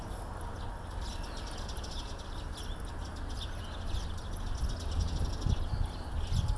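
Small birds chirping rapidly in the background over a low, uneven rumble that swells louder about halfway through.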